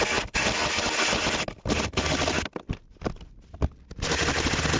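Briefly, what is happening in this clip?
Cordless rotary hammer in chisel mode hammering rapidly, driving a homemade chisel bit to chip hardened covering off a rusty steel truck floor pan.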